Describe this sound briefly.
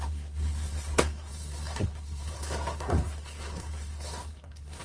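Plastic-wrapped rolled diamond painting canvas being handled and slid back into its packaging: plastic crinkling.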